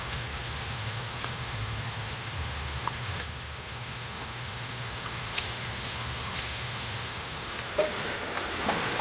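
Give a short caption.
Brine boiling in a shallow metal salt pan over a wood fire.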